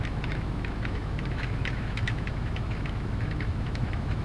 Eckernförder Str., Kiel, Deutschland - Flags in the wind
Flags on poles in the wind at night on a street, distant humming noise of traffic. Binaural recording, Zoom F4 recorder, Soundman OKM II Klassik microphone